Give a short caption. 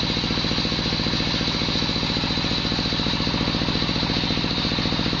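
Large circular sawmill blade running steadily under power while ripping a coconut log lengthwise.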